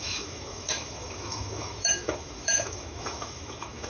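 About four light clinks of chopsticks against a white ceramic bowl, each ringing briefly, the two sharpest in the middle, over near silence.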